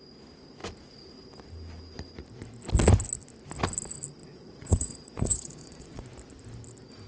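A kitten and a dog play-fighting, heard as a few short bursts of scuffling and pattering in the middle, with quiet stretches between.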